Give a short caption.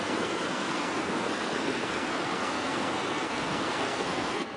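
Small waterfall rushing and splashing down over rocks in a steady roar of water.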